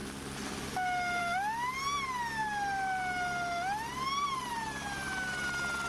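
Siren from a Power Sonix PSAIR22 600-watt loud hailer on a Eurocopter AS350 helicopter. It comes in about half a second in on a steady tone, then wails up and down, each rise quick and each fall slow, about every two and a half seconds. The helicopter's steady drone runs underneath.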